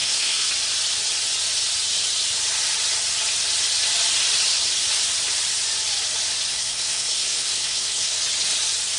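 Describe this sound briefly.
Flour-coated chicken breast pieces shallow-frying in hot oil in a frying pan, a steady sizzle.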